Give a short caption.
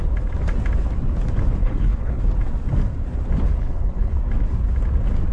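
Four-wheel-drive vehicle driving over a gravel desert wash: a steady low rumble of engine and tyres on gravel.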